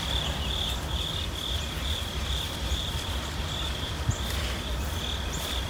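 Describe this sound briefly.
Approaching CSX freight train's diesel locomotive, a low steady rumble that grows gradually louder as it nears.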